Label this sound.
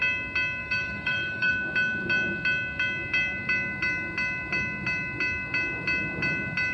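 crossing bell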